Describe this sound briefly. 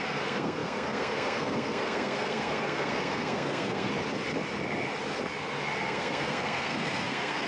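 Lockheed CC-130J Hercules taxiing on the ground, its four Rolls-Royce AE 2100D3 turboprops and six-bladed propellers running as a steady drone with a whine.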